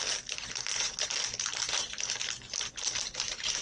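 Hair accessories being rummaged through and handled: a dense, irregular run of crinkles and small clicks, with no steady rhythm.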